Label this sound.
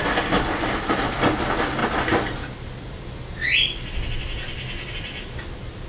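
washing machine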